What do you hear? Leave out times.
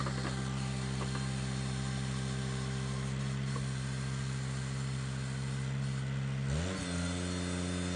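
Ventrac 4500Z compact tractor's Kubota diesel engine running steadily at low speed.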